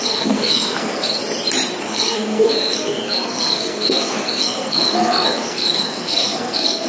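Wooden ladle scooping thick dal from a glass bowl into clay cups: soft scrapes and one sharp knock a little under one and a half seconds in. Behind it a high chirping repeats about three times a second.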